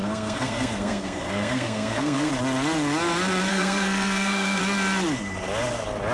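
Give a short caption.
125cc two-stroke kart engine heard from onboard at racing speed: it holds a high, steady pitch at full throttle on the straights, and its revs drop and climb back up again and again through the corners.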